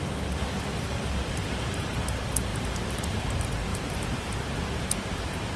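Steady heavy rain hissing, with a few sharp taps of raindrops striking a ledge close by.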